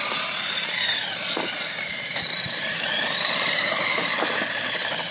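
Latrax Rally RC car's small electric motor and drivetrain whining as it is driven. The pitch rises and falls repeatedly with the throttle, with a few light ticks.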